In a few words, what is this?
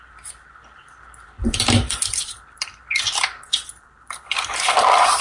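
paper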